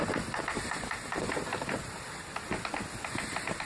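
Tablet volume-down button clicked over and over in quick succession, in two fast runs with a short lull around the middle, scrolling down the recovery-mode menu.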